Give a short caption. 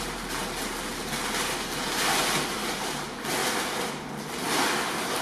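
Brown kraft packing paper rustling and crinkling as it is pulled off a motorcycle's fuel tank and bunched up by hand, in uneven swells.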